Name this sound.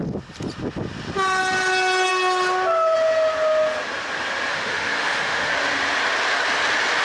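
train horn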